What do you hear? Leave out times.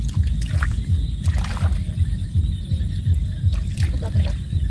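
Irregular splashing and sloshing in a shallow muddy puddle as small fish are grabbed by hand and flop in the water, over a steady low rumble.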